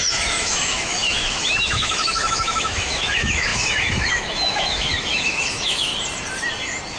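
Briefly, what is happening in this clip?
A chorus of several forest birds calling and singing over one another.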